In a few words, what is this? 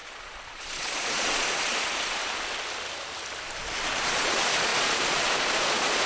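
ocean waves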